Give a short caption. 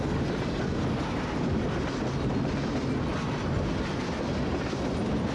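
Freight train's boxcars rolling past close by: a loud, steady rumble and clatter of steel wheels on the rails.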